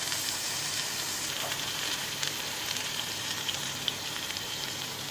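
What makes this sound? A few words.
frying food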